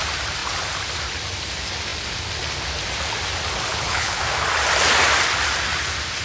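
Steady rushing noise with no speech, swelling briefly about five seconds in.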